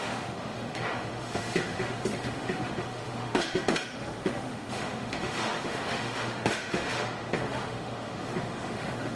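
Irregular knocks and clinks of a large stainless steel mixing bowl and utensils being handled at a wooden bench while dough is lifted out. There is a quick flurry of clattering with brief metallic ringing about three seconds in, over a steady machine hum.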